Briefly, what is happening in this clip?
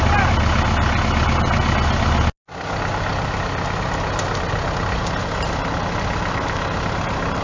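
Compact tractor engine running steadily at low speed as the tractor is driven slowly, a low hum.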